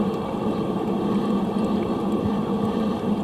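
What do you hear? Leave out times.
Underwater ambience picked up through a camera's underwater housing: a steady, muffled rushing hiss with faint scattered ticks.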